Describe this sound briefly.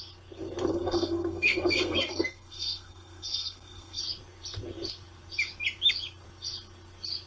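Ospreys chirping at the nest.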